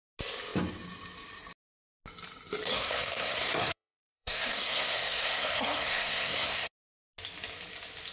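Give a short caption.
Potato wedges hitting hot oil in a steel kadhai with a loud burst of sizzling, settling into a steady frying sizzle. The sizzle cuts off abruptly several times and comes back.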